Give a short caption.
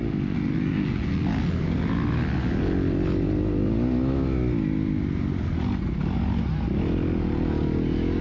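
Motocross bike's engine heard close up from on board while it is ridden round a dirt track, the revs rising and falling over and over with throttle and gear changes.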